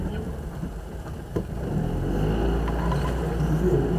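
A Citroën 2CV's small air-cooled flat-twin engine runs steadily at low speed, heard from inside the car's cabin, with voices over it.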